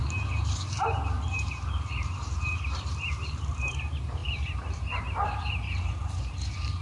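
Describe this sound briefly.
Outdoor ambience on a windy spring day.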